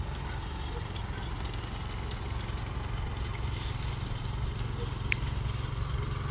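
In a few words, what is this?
ATV engine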